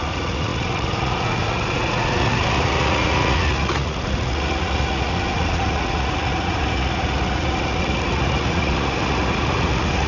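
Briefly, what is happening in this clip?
Moto Guzzi V85TT's air-cooled transverse V-twin engine running under way.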